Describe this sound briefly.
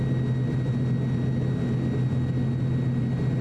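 ATR 42-600's Pratt & Whitney Canada PW127 turboprop engine and propeller running steadily on the ground before takeoff, heard inside the cabin: a steady deep drone with a thin high whine over it.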